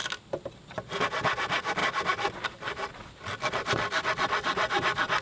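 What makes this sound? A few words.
hand saw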